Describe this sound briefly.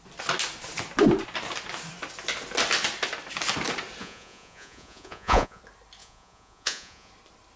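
Folded paper instruction leaflet rustling and crackling as it is unfolded and handled, in irregular bursts.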